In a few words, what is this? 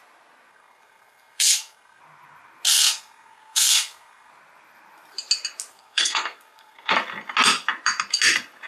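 pliers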